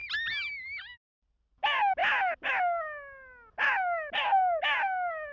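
Jackal calling: a quick run of high, bouncing yips, then six loud yelps in two sets of three, each sliding down in pitch. The calls stop suddenly near the end.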